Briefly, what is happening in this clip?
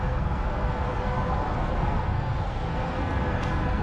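Steady low rumble of road and engine noise from a vehicle driving in city traffic.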